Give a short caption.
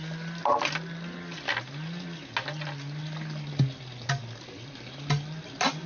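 Bamboo being split with a machete: a series of irregular sharp knocks and cracks as the blade is driven into and through the pole.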